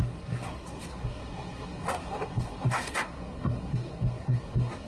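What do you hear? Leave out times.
Paintbrush spreading contact cement over a sheet of EVA foam.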